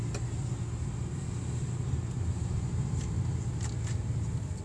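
Steady low rumble of a moving car's engine and tyres heard from inside the cabin, with a few faint clicks.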